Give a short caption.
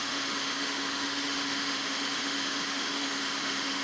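Cordless drill running steadily under light pressure as it drills out a copper rivet through a leather stirrup-buckle tongue.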